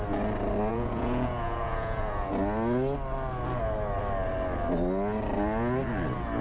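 Two-stroke Yamaha YZ125 dirt bike engine revving up in rising sweeps about four times and dropping back between, the throttle worked to hold the bike up on its back wheel in a wheelie.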